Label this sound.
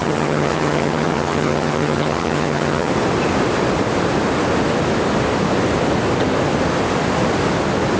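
dam spillway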